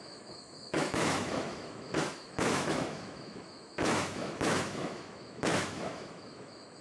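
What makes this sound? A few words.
fireworks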